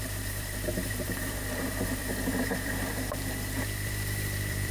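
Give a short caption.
Steady low electrical hum heard underwater.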